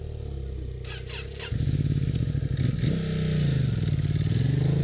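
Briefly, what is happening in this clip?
Motorcycle engine running under way, its pitch rising and falling several times as the throttle opens and closes.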